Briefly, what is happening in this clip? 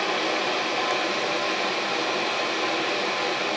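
Exhaust fan of a homemade fume vent hood running steadily, drawing air through the hood to carry away chemical fumes; an even, constant rush with a faint steady hum.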